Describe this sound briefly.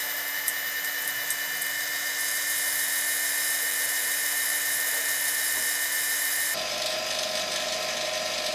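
Electric vacuum pump running steadily while hydrogen gas is drawn through the lines.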